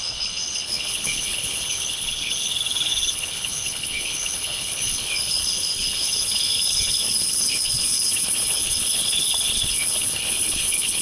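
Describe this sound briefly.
Night-time chorus of crickets and other insects: steady high chirping trills in regular repeating bursts.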